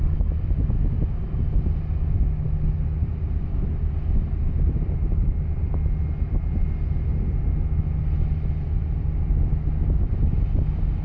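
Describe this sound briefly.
Boat engine running with a steady low drone, with wind rushing over the microphone and water noise.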